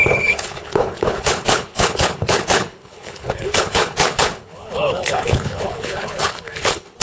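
A shot timer beeps once, half a second long, then a semi-automatic pistol fires rapid strings of shots, about four a second, with a short break and a few slower shots near the end.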